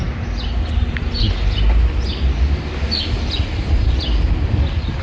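Small birds chirping with short, high, falling notes repeated about once or twice a second, over a steady low rumble of outdoor background noise.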